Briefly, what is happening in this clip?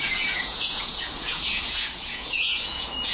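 Small pet birds chirping and twittering constantly in many short high calls, with the whirr of wings as birds fly about.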